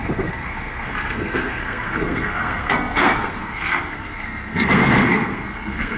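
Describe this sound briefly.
Belarus farm tractor's diesel engine running as it drives down the trailer ramps and across gravel.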